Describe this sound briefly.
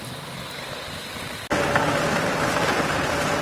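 Wind buffeting the microphone over the steady hum of a safari vehicle's engine running.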